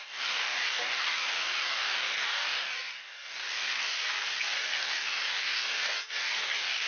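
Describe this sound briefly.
Steady hiss of falling water at Nachi Falls, dipping briefly a few times.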